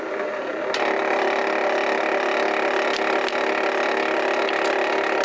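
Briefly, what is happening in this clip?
Motorized wire stripping machine (BLUEROCK MWS-808PMO, 1 HP electric motor with gear-driven cutter and roller) running with a steady mechanical hum.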